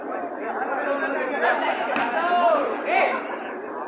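Many voices chattering at once among the spectators, with one voice calling out louder a little past halfway.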